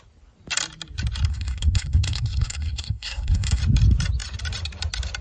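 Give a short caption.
Cleaning rod rattling and scraping in the bore of a black-powder Peabody rifle, swabbing out fouling between shots: a quick run of small clicks and scrapes.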